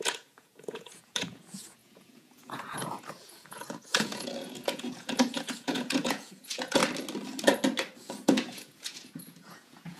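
French bulldog working at a plastic peanut butter jar with its mouth and paws, knocking and pushing it over a wooden floor: a run of irregular clicks and knocks, mixed with the dog's snuffling, busiest in the middle of the stretch.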